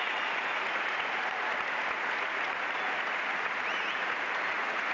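Large audience applauding steadily, with a couple of short whistles near the start and about four seconds in.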